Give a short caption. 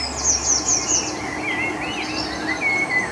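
Birds singing.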